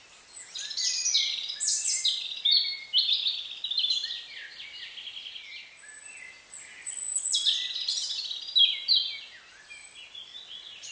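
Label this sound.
songbird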